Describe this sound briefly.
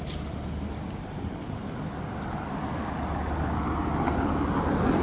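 A motor vehicle passing on the street.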